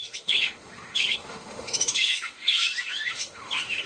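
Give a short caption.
A flock of budgerigars calling in a steady run of short, high chirps, one after another.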